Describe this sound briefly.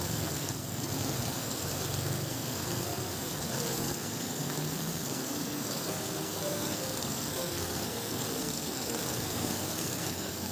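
Heavy rain falling steadily: a dense, even hiss of a downpour on leaves and pavement.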